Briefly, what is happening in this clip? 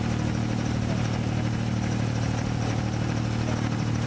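Small boat's engine running steadily on board while cruising, a constant low drone with no change in pitch.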